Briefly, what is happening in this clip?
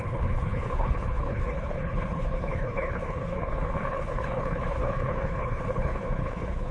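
Busy city street ambience: steady low rumble of road traffic.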